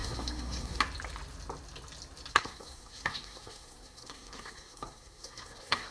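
Spatula stirring a cauliflower and potato curry in a non-stick frying pan. It knocks and scrapes against the pan several times over a low sizzle.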